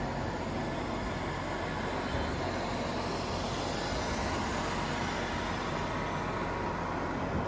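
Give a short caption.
Steady mechanical drone of a large 1:8 scale RC model excavator working its arm and bucket, mixed into the constant din of a busy exhibition hall.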